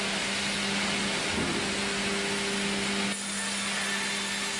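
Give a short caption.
Sawmill machinery running: a steady motor and hydraulic hum with a constant low tone under broad mechanical noise.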